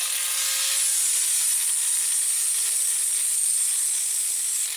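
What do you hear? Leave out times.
Electric angle grinder with a flap disc grinding the weld beads off steel spanners. The motor's whine drops in pitch each time the disc is pressed into the metal and climbs back as it is eased off, many times over.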